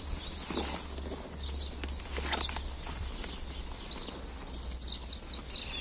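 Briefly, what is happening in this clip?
Several songbirds singing at once, with many quick trills and repeated phrases, over a low steady rumble.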